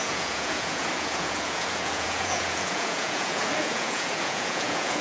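Steady, even hiss of rain falling, with a faint low hum underneath that stops about three seconds in.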